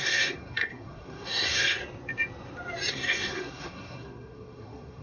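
Bandsaw turned by hand: three rasping scrapes about a second and a half apart, with a short click between the first two, as the wheel and blade are spun to check where the blade runs. The scraping stops about four seconds in, leaving a faint low hum.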